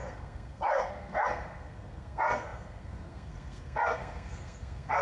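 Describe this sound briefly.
A dog barking repeatedly.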